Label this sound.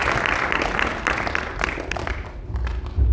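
applause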